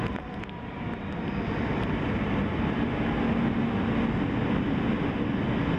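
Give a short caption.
Tohoku Shinkansen Yamabiko bullet train pulling into the platform and slowing to a stop: a steady rush of running noise.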